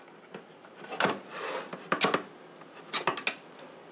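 Second metal can of condensed cream of mushroom soup being opened: a few sharp metallic clicks and a short rasping scrape about one and a half seconds in.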